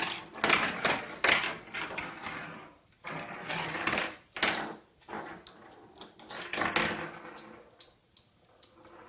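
A kitten's claws scrabbling and scraping on the slick surface of an empty bathtub: an irregular run of sharp scratchy clicks.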